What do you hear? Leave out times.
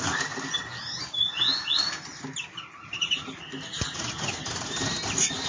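Greenfinches in an aviary flight, wings flapping as they fly between perches, with short high chirps coming in little runs.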